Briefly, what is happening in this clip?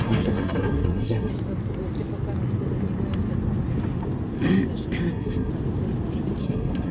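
Inside a bus cabin: the bus's diesel engine running as it drives, a steady low rumble.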